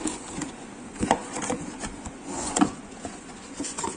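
Cardboard box being opened by hand: the lid flap lifted and pulled back, with scattered taps, scrapes and rustles of cardboard and packing, two sharper knocks about a second in and near the middle.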